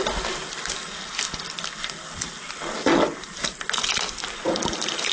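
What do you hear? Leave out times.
Ladle stirring a thin okra curry in a metal pot.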